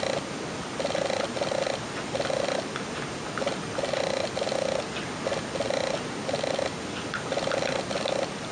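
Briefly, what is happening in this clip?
Domestic cat purring steadily in even, repeating breath cycles.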